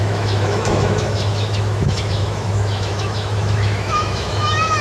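Outdoor ambience of small birds chirping repeatedly over a steady low hum, with a sharp tap about a second in. Near the end a drawn-out high-pitched call with several overtones rises above the chirps.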